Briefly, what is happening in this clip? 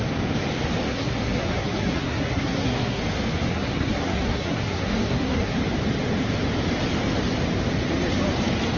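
Steady rushing of a river's flowing water, an even noise that holds the same level throughout.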